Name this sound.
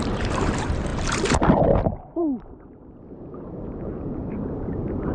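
water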